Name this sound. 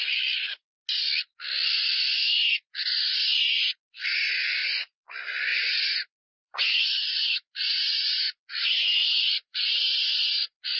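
animal call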